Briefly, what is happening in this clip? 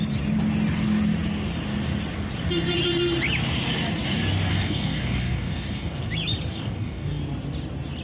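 Small birds chirping: short, high chirps scattered irregularly, over a low steady background rumble.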